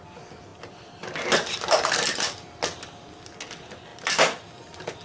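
Plastic magnetic building tiles clacking and clattering against each other and the tabletop as they are handled and stacked: a jumble of clatter about one and a half seconds in, another short clatter near the end, and a few single sharp clicks between.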